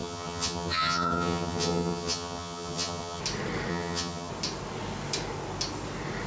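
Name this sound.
clock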